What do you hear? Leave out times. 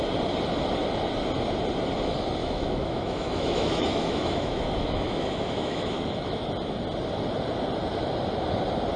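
Surf surging and washing over a rock ledge in a continuous rush, with wind buffeting the microphone.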